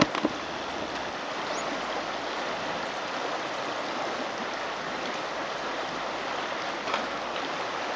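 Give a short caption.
Steady rush of flowing water.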